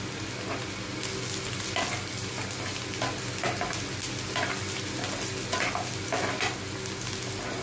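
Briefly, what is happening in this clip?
Chopped onions and green chillies sizzling in oil in a non-stick frying pan.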